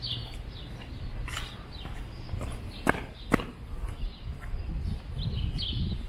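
Footsteps on a wet street, with birds chirping now and then. Two sharp clicks a little past the middle are the loudest sounds.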